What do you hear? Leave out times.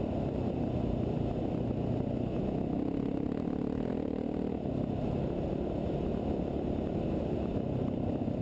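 Dual-sport motorcycle engine running at riding speed on a dirt track, its pitch rising and falling a little with the throttle, with rattling over the gravel.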